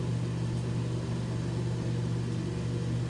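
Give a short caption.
A steady low mechanical hum, unchanging in pitch and level.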